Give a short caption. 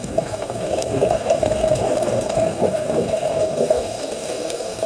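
Underwater scuba-diving ambience, heard from inside the camera's housing: a muffled rush and bubbling of regulator exhaust bubbles that swells and eases in slow waves.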